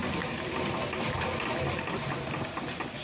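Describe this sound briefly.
Scattered light knocks and scuffs of albasia logs being handled and pushed onto a wooden truck bed by hand.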